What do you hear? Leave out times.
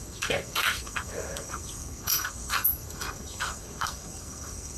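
Irregular small clicks and taps of a screwdriver and tiny screws as a laptop SSD is unscrewed from its drive caddy, the screws set down one by one on a tabletop, over a steady faint hiss.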